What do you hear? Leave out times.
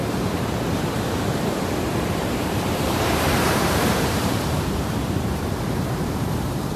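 Ocean surf breaking and washing up a sandy beach: a steady rush of water.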